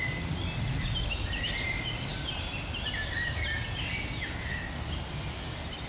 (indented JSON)
{
  "title": "Beselich, Niedertiefenbach - forest edge, leaves in wind",
  "date": "2014-04-21 18:35:00",
  "description": "windy edge of a young forest\n(Sony PCM D50, Primo EM172)",
  "latitude": "50.44",
  "longitude": "8.15",
  "altitude": "231",
  "timezone": "Europe/Berlin"
}